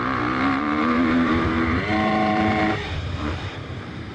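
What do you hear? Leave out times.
KTM EXC-F 250 four-stroke single-cylinder dirt bike engine being ridden hard, its pitch climbing again and again as it revs up through the gears and falling back between pulls.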